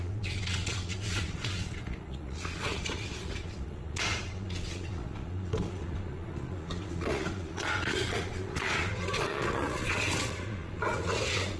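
Handling sounds of a phone unboxing: rustling and scraping of packaging with a sharp knock at the start and a cluster of clicks and taps in the second half, over a low steady hum.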